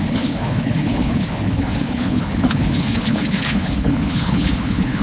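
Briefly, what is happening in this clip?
Footsteps in an underground pedestrian passage over a steady low rumble.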